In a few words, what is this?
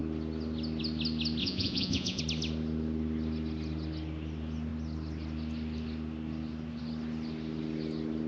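songbird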